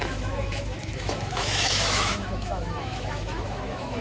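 Background chatter of several voices over a steady low hum, with a brief rustling hiss lasting under a second about one and a half seconds in.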